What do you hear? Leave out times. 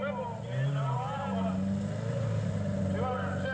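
Garden tractor pulling engine at full throttle dragging a weight-transfer sled.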